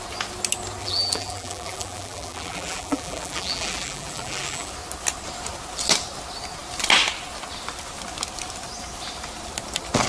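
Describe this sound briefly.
Bacon sizzling and spitting in a cast-iron frying pan over a wood fire.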